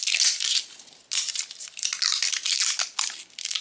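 Tight shiny plastic wrapper being peeled and torn off a tin ornament ball, crinkling and crackling in several bursts with a short pause about a second in.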